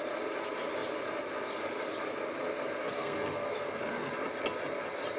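Sieg SX2P mini mill running steadily as a small drill bit feeds down through a steam engine cylinder to drill an angled steam passage, not yet broken through. There is one sharp click about four and a half seconds in.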